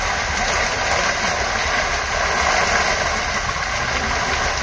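Steady splashing and churning of water as a mass of fish leap and thrash against a net strung across a river.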